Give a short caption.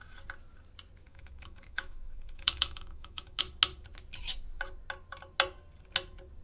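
Hex key working the clamp screws of an aluminium jaw coupler on a CNC router's X-axis ball screw: a run of small, irregular metal clicks and scrapes as the screws are tightened.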